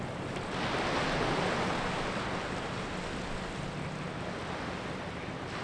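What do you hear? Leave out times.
Small ocean waves breaking and washing up over wet sand between rocks, the wash swelling and fading several times.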